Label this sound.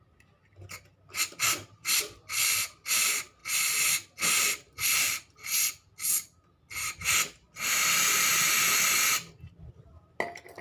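spray can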